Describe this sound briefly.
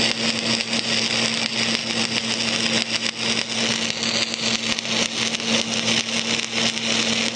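Stick-welding arc of a Lincoln Excalibur 7018 electrode crackling and sizzling steadily while a horizontal stringer bead is laid, over a steady low hum.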